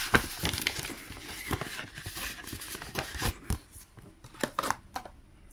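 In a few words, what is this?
paper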